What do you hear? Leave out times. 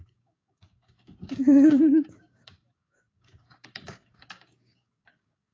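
Computer keyboard typing in short bursts of clicks.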